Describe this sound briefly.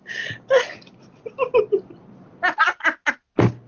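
A woman laughing in short, breathy bursts.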